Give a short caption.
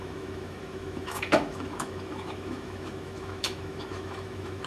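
Close-miked eating of sauce-soaked lobster tail meat: quiet wet squelches, drips and mouth smacks, with about half a dozen short sharp ones scattered through.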